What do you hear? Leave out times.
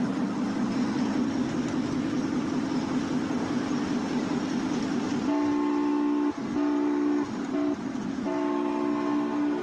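Ride-on miniature electric locomotive running along the track: the steady hum of its drive motor and gearing, with wheels on the rails.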